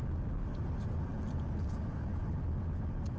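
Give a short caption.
Steady low rumble of a car driving along a road, heard from inside the cabin, with a few faint clicks.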